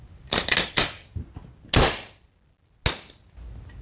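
Sharp metallic clicks and clacks of a Colt 1911 pistol's slide and parts being worked by hand: a quick run of four clicks about half a second in, the loudest clack about two seconds in, and one more about a second later.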